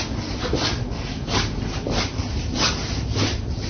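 Soft footsteps scuffing on a hard floor at a walking pace, a scuff about every half second, with faint rubbing.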